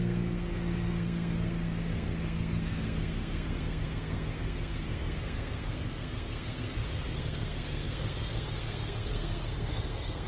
Rheinpromenade, Mannheim, Deutschland - Frachtschiff rheinaufwärts
Fluss Rhein, Wind, Wasser, Wellen, Frachtschiff Wolfgang Krieger, Vögel, urbaner Hintergrund
Baden-Württemberg, Deutschland, 30 May 2022, 18:16